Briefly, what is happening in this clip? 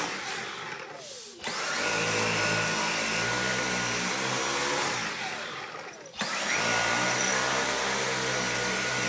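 Cordless stick vacuum cleaner run over a long-haired cat's coat. It is switched off and on repeatedly: its motor whine falls away as it spins down.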